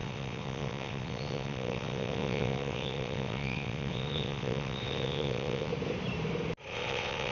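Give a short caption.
Road traffic of motorcycles and cars passing.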